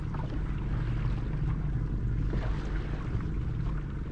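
A small fishing boat's engine running steadily with a low, even hum, with light wind and water noise over it.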